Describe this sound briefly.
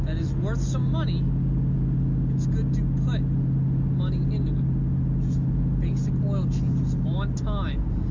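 Steady low drone of a car's engine and road noise inside the cabin while driving, with a man talking over it.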